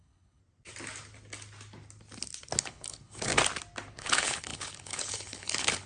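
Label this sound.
plastic bag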